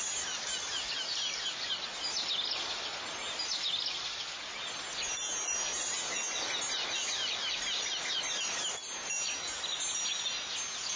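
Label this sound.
wind chime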